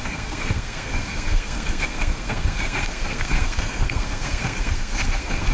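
Mountain bike riding fast down a dirt trail: wind buffeting the camera microphone over the rumble and rattle of the bike, with a few short clicks and one sharp click about four seconds in.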